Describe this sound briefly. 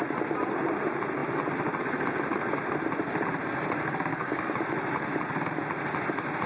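Vintage motorcycle engines idling at the starting line, a steady, rapid pulsing that holds even throughout.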